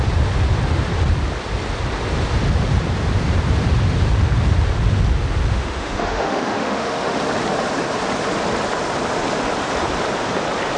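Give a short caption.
Stream water rushing and splashing over rocks in a steady, noisy torrent.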